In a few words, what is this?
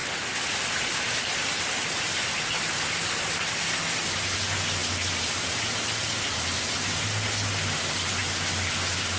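rain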